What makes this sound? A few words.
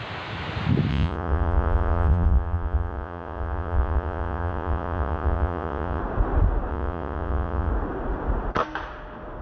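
air rifle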